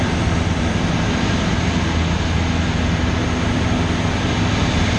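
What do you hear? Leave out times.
Cessna 172's piston engine and propeller droning steadily in cruise, heard from inside the cabin.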